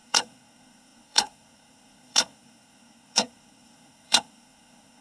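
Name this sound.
clock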